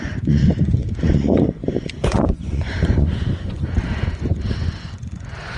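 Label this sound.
wind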